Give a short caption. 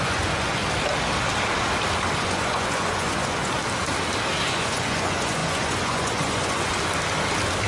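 Steady rain falling, with a few sharp ticks among it.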